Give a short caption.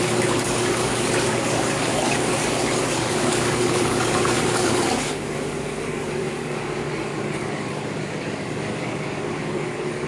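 Jacuzzi whirlpool tub running, its jets churning the water with a steady pump-motor hum under the rushing water.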